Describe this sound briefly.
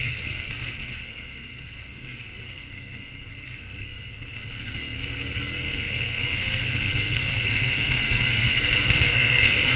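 BMW R1200GS boxer-twin motorcycle riding along a road, engine and wind noise together.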